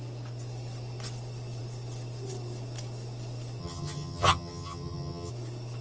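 Trading cards being flipped and slid off a stack by hand: faint soft ticks and rustles, with one sharper click about four seconds in, over a steady low hum.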